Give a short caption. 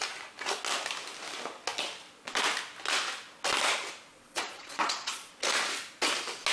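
Model train houses being crushed under Nike Air Max 90 sneakers.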